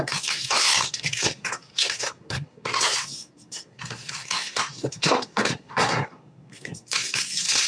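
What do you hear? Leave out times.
Plastic wrapping crinkling and tearing in irregular bursts of crackles as a sealed box of trading cards and its packs are opened by hand.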